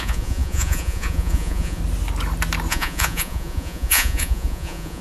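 Small scattered clicks and taps of a glass nail polish bottle, its screw cap and a plastic swatch wheel being handled as the bottle is opened for a second coat, with one sharper click about four seconds in. A steady low hum runs underneath.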